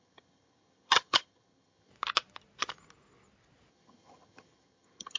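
Sharp hard clicks and taps, several in quick pairs, from the Vaporesso Revenger box mod being handled and set on the tabletop. The loudest pair comes about a second in.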